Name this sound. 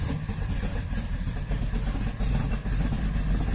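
car engine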